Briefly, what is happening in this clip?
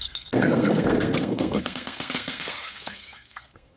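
A run of objects dropped from height and smashing one after another: glass breaking and shattering, among other sharp impacts and pops.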